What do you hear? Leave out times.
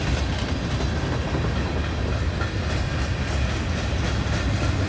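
Mixed freight cars (tank cars, flatcars, autoracks) rolling past close by: a steady heavy rumble with wheels clacking over the rail joints.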